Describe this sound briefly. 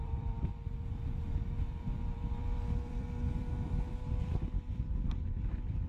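Motorcycle engine running at a steady highway cruise, its steady pitched drone under heavy wind buffeting on the onboard microphone.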